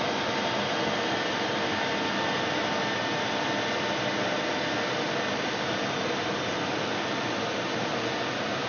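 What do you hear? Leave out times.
CNC router spindle running at speed while its bit routes a cabinet-door profile into a board: a constant loud rushing noise with a steady high tone, unchanging throughout.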